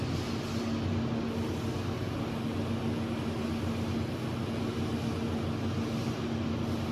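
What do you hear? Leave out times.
Steady machine hum with an even rush of air-like noise and a constant low tone underneath, unchanging throughout.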